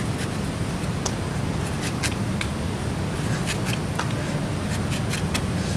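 A knife cutting into crisp star fruit held in the hand: a scatter of small sharp cuts and clicks, the loudest about three and a half seconds in, over a steady low hum.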